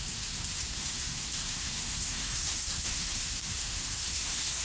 river Oder floodplain, Kienitz / Letschin - wind in dry reed
river Oder floodplain, wind in dry reed
(Sony PCM D50, DPA4060)
Letschin, Germany